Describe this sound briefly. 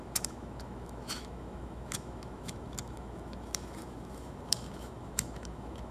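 Craft knife trimming the overhanging paper of a mounted print along the edge of a wooden panel: scattered sharp clicks and short scrapes as the blade cuts through the paper, over a faint steady hum.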